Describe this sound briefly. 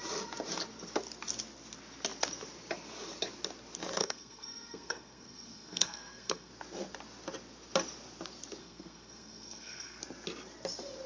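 Irregular sharp clicks and knocks over a steady high-pitched hiss, with faint voices in the background.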